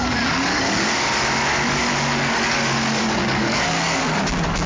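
Max-D monster truck's supercharged V8 engine revving hard through a run-up and jump over a line of parked monster trucks, the pitch rising and falling as the throttle changes.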